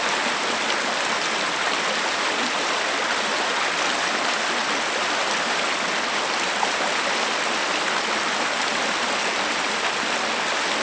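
Fast-flowing shallow stream rushing over rock shelves: a steady, even rush of water.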